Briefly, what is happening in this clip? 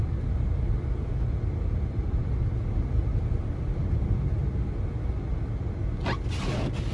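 Steady low rumble of tyre and road noise inside a car's cabin while driving on a snow-covered road.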